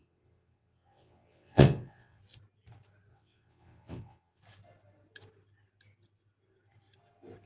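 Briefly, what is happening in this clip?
Small clicks and taps of metal hard-drive parts being handled by hand around the head actuator and its magnet.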